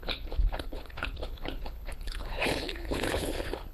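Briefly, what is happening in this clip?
Close-miked crunching bites and chewing of a breaded deep-fried cutlet coated in chili sauce: a steady run of crisp crunches.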